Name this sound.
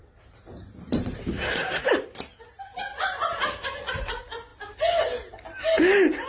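laughter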